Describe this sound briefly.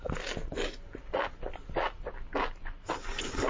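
Close-up eating sounds.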